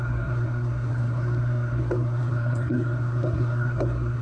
bathroom ambient
The sound of a bathroom: a fan and dripping water.
fan, bathroom, sink, drip, leaking, water, faucet, tap, leaky